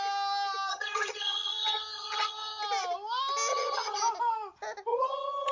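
A high voice holding a long, steady 'aaah' for about three seconds, then dipping and wavering before rising into a second, higher held note near the end.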